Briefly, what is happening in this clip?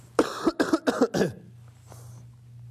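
A person coughing and clearing the throat.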